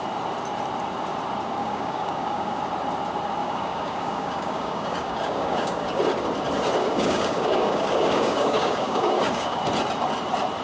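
The Limited Express Sonic electric train running at speed, heard from inside the passenger cabin as a steady rumble of wheels on rail. From about five and a half seconds in it grows louder for a few seconds, with a busy run of wheel clacks.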